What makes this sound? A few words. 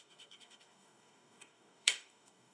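marker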